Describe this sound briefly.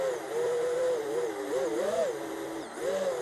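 Holybro Kopis II FPV racing quadcopter's brushless motors whining, the pitch rising and falling as the throttle changes.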